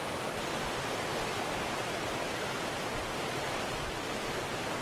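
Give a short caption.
Forest stream cascading over boulders in a small white-water fall, a steady, even rushing and splashing.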